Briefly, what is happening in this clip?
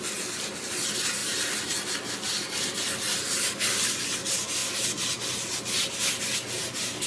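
Cloth rag rubbing dye stain into a bare mahogany guitar body: continuous scratchy wiping made of many quick back-and-forth strokes.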